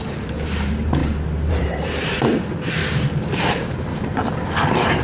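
Bubble wrap and cardboard packaging rustling and crinkling as a walkie-talkie is pulled out and unwrapped, with one sharp tap about two seconds in.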